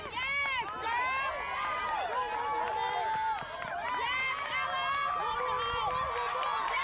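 Many high-pitched voices shouting and cheering over each other at a softball game, several calls drawn out for a second or more.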